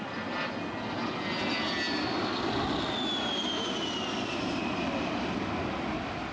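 A-10 Thunderbolt II's twin TF34 turbofan engines as the jet flies past: a loud rushing roar with a high whine that falls steadily in pitch, loudest about three seconds in.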